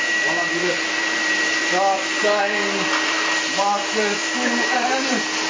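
Canister vacuum cleaner running steadily, its motor giving a constant high whine over a rushing of air.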